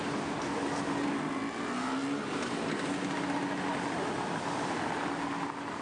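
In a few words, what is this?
traffic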